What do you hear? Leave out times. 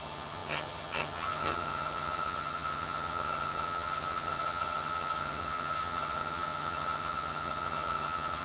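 Tsugami B018B-III Swiss-type CNC lathe running a dry-run cycle.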